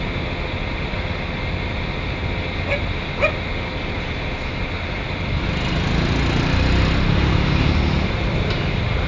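Steady low traffic rumble that swells for a few seconds past the middle, with two short dog yelps about three seconds in.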